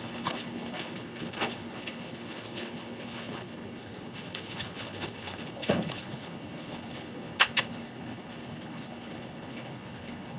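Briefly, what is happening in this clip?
A Great Pyrenees and a corgi puppy playing: soft scuffling and rustling of paws and bodies on concrete and grass, with scattered light clicks.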